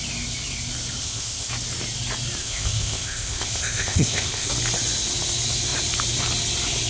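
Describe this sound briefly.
Steady high-pitched insect buzzing over a constant low hum.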